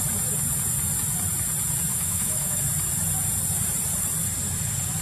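Steady, high-pitched drone of insects in the forest, over a low rumble.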